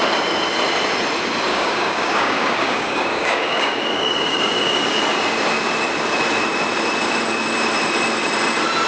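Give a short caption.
Kawasaki R160B New York City subway trains running through an underground station: a dense rumble of wheels and motors, with steady high-pitched wheel and brake squeals.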